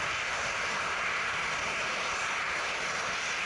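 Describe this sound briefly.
Boeing 737-900ER's two CFM56-7B turbofan engines running at taxi power as the airliner taxis slowly toward the listener.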